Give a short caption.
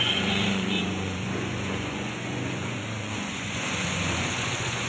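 Heavy rain pouring steadily onto a road, with vehicles driving through it on the wet surface.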